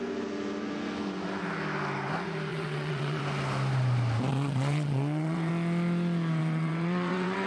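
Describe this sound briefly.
Rally cars at full stage speed passing one after another, their engines revving hard and dropping back as they shift gear and lift for corners, the pitch rising and falling again and again.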